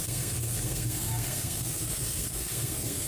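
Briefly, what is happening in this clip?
Sliced onions frying in hot mustard oil in a kadhai: a faint, steady sizzle with a low hum beneath it.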